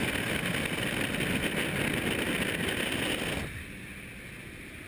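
Loud rush of wind and engine noise through the open door of a jump plane in flight. About three and a half seconds in it drops abruptly to a quieter, steady engine drone.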